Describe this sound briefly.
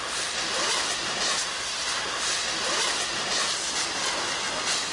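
Firework rockets, Roman candles and gunpowder burning.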